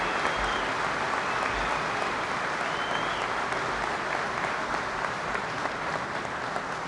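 Large audience applauding, a dense, steady clapping that slowly fades toward the end.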